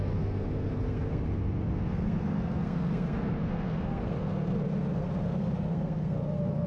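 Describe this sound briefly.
Clone single-cylinder four-stroke kart engine running hard at racing speed, heard from on board the kart.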